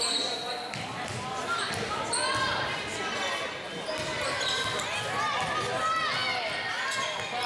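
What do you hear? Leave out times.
Live basketball game in a gymnasium: the ball bouncing on the hardwood floor, shoes squeaking, and players and spectators calling out, echoing in the large hall.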